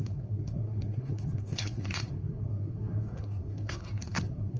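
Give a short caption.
A plastic spoon clicking and scraping in a small plastic cup of yogurt, with the foil lid crinkling now and then, as someone eats.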